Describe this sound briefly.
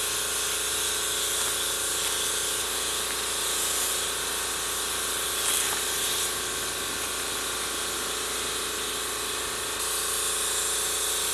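Compressor-fed paint spray gun hissing steadily as it sprays paint onto a truck body.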